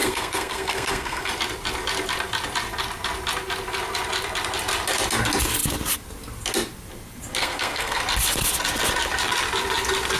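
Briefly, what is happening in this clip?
Clockwork motor of a toy boat running, a fast steady mechanical whirr.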